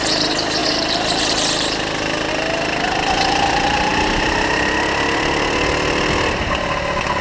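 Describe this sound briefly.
Kart engine at speed, heard from on board, its pitch climbing on the straights and dropping sharply several times as the throttle is lifted for corners.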